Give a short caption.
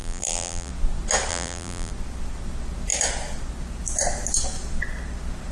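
Computer mouse clicking: about ten faint, sharp clicks at irregular intervals as items are selected on screen.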